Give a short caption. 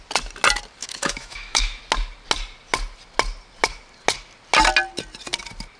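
A knife being batoned through firewood to split kindling.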